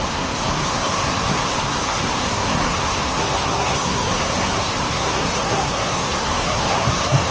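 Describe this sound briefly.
Charpa waterfall's water rushing over the rocks: a steady, even roar with no change in level.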